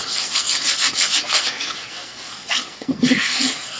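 Paper towel rubbing and wiping across a workbench top in quick, uneven scrubbing strokes.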